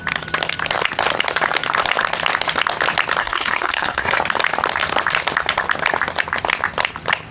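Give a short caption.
The last held grand piano chord dies away.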